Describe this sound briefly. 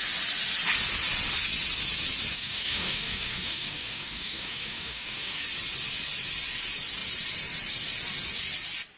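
Gas-oxygen torch flame on a glass bottle mouth threading machine hissing steadily as it heats the glass tube.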